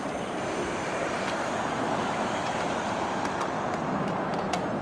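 Lockheed Martin F-35 fighter jet's F135 turbofan engine passing overhead: a loud, steady rushing jet noise.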